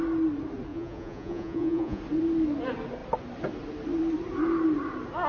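A bird's low hooting calls: a series of short, level hoots with brief gaps between them, each dipping slightly at its end. A few thin, falling calls sound faintly above them.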